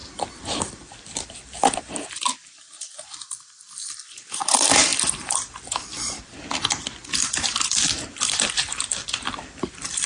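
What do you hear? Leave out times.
A husky chewing a dried cod skin treat: irregular bouts of crisp crunches.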